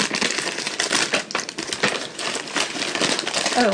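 A paper bag crinkling and rustling in irregular crackles as a hand rummages inside it and pulls an item out.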